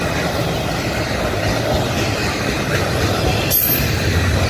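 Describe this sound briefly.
Double-stack intermodal container well cars rolling past.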